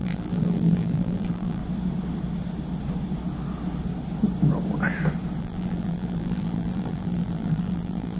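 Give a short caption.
Insects trilling in one steady, high-pitched tone, with a few faint clicks from pliers twisting a wire tie around a hose fitting.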